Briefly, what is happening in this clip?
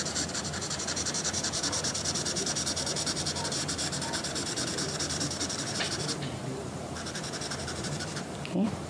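Red felt-tip marker scribbling rapidly back and forth on paper, shading in a large area.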